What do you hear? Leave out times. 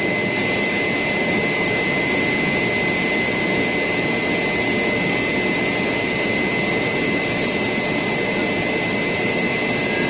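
Taiwan Railways EMU3000 electric multiple unit coming into the station on a test run: a steady rumble with a thin, even whine.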